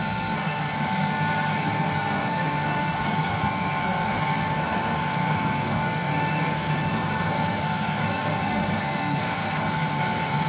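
Heat gun on its high 1200-watt setting, running steadily: a constant blowing rush with a steady high whine.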